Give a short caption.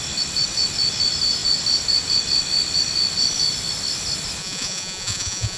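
Insects calling.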